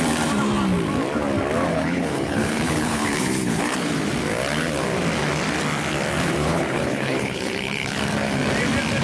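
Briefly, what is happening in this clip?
Several motocross bikes racing, their engines revving over one another, with pitch constantly rising and falling as the riders open and close the throttle.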